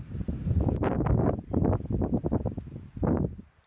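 Wind buffeting the camera microphone in uneven gusts, with a loud gust about three seconds in.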